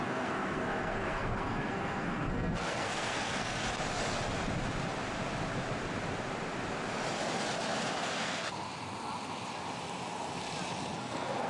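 Steady outdoor city noise, a rush of traffic and wind with no clear single event. The noise changes abruptly about three seconds in and again near nine seconds, growing quieter after the second change.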